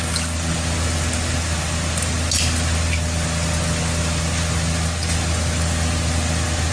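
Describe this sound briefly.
Eggs frying in hot oil in a wok, a steady sizzle.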